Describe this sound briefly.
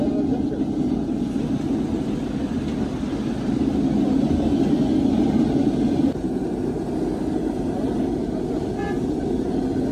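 Steady low rumble of motor traffic.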